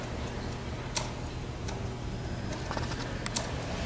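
Meeting-room ambience: a steady low hum with a few scattered sharp clicks and taps, one about a second in and a couple more near the end.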